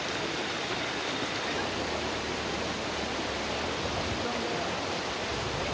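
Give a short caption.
Waterfall water rushing down rock slabs in a steady, even wash.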